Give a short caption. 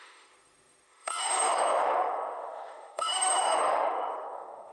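A pistol slide is racked with a couple of clicks.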